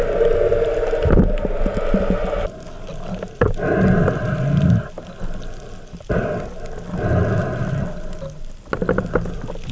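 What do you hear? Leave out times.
Muffled underwater sound picked up through a camera housing on a speargun.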